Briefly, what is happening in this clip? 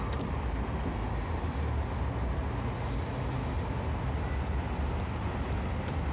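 Outdoor city background.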